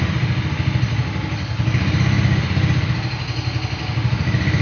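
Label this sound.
scooter engine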